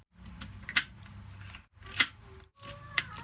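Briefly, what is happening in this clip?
A kitchen knife slicing through beetroot and knocking on a plastic cutting board.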